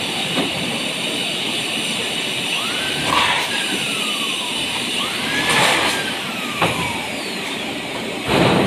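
Light-gauge steel furring channels being worked by hand, knocking and clanking several times. Twice there is a metallic ring that swoops up and then slides down, with a heavier thump near the end, all over a steady hum.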